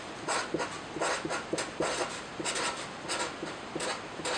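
Black marker pen writing block capitals on paper: a run of short, faint stroke sounds, one for each line of the letters.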